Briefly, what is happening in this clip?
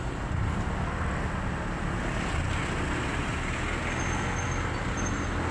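Road traffic noise heard from a moving motorcycle: the steady run of engines and tyres from surrounding motorbikes, cars and trucks.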